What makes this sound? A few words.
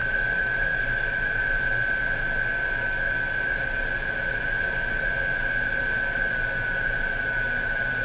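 crane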